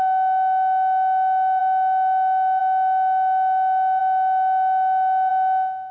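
Steady line-up test tone, a single high beep held at one pitch, sounding under a countdown slate before a TV spot; it fades out about six seconds in.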